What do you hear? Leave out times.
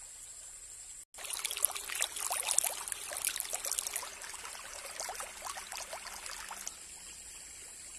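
Shallow stream water running and trickling over stones and through grass.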